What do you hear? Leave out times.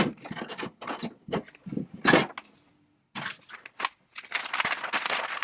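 Workshop handling sounds: metal tool parts and a sheet-metal case set down and moved on a wooden workbench, giving scattered knocks, clunks and scrapes.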